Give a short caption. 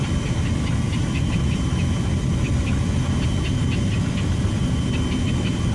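Swamp ambience: a steady low rumble with faint, rapid high ticking that comes and goes in runs, and a few sharp clicks.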